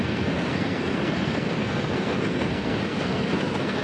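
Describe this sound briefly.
Freight train of covered hopper cars rolling past close by: a steady rumble and clatter of steel wheels on the rails.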